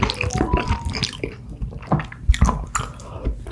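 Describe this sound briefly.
Jjajangmyeon (black bean sauce noodles) being slurped in several loud, long sucks, with wet chewing and mouth-smacking clicks in between.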